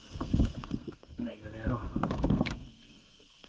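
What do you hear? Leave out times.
A few sharp knocks and clicks from handling a caught arowana held in a lip grip over a plastic fishing kayak. Under them runs a steady high drone of insects.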